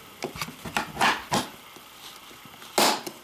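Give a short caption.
Scattered clicks, knocks and rustles of hands handling a fridge in its canvas cover.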